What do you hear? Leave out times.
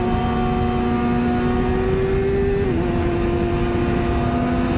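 Sport motorcycle engines running hard at highway speed, heard from on board over wind and tyre noise.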